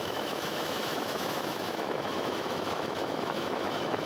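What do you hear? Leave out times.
Steady wind noise on the microphone of a motorcycle moving at road speed, with its engine and tyre noise running underneath.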